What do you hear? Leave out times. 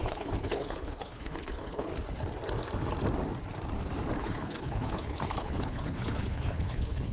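Mountain bike ridden down a rocky trail: steady wind noise on the microphone, tyres crunching over loose rock, and the bike rattling and clattering throughout.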